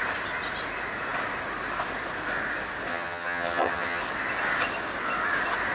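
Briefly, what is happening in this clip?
Crows cawing, faint, several calling over one another, with a few thin high chirps from smaller birds.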